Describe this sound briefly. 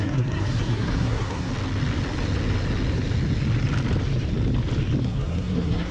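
Wind rushing over the microphone with the rumble of mountain bike tyres rolling fast on a dirt trail, steady and loud, with a few brief knocks from bumps.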